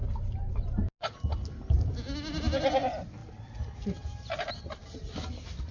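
A farm animal bleating: a quavering call about a second long, then a shorter one. Before them a low steady hum breaks off about a second in.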